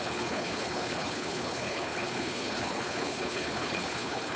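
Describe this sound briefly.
Grove GMK6350 all-terrain crane's diesel engine running steadily during a lift.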